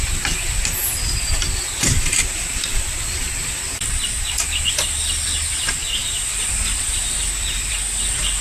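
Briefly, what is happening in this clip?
Split-bamboo strips and stakes knocking and clacking now and then, about half a dozen sharp knocks, as a bamboo garden fence is woven and tied. Behind them, a steady high-pitched insect trill.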